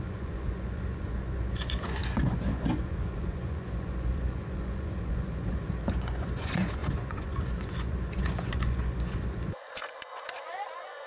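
Handling noise from a small amplifier board, its wires and a wooden speaker box being picked up and moved, with a few sharp clicks and knocks over a low steady rumble. The rumble drops out abruptly near the end, leaving only light clicks.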